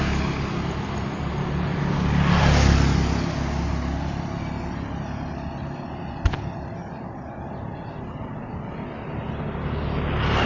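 A motor scooter passes close by at the start, and another vehicle rushes past about three seconds in, over a steady hum of road traffic; a third begins to approach near the end. One sharp click sounds a little past the middle.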